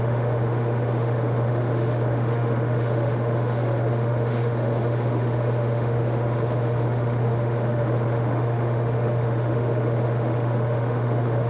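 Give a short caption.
Fingertips rubbing and massaging shampoo lather into wet hair and scalp, with soft squishing, over a steady low hum.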